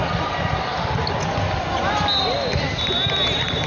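Volleyball rally in a gym: the ball struck by hands and arms in a few sharp hits, with voices of players and spectators throughout.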